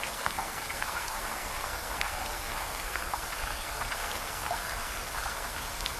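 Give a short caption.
Steady trickle of water flowing in an irrigation canal, with many small splashy ticks over a low, even rumble.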